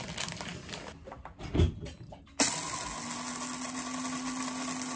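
Rustling and small clicks as coffee beans are handled, then an electric coffee grinder starts abruptly about two and a half seconds in and runs steadily with a constant hum, grinding the beans.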